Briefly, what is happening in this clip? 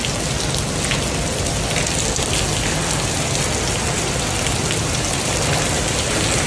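Water from a burst pipe falling from the ceiling and splashing onto a flooded floor: a steady, rain-like patter with scattered sharper drips.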